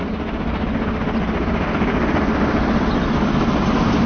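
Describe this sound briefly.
Class 01 express steam locomotive 01 0509-8 approaching at speed with a passenger train.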